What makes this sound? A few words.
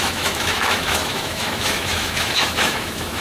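hair washing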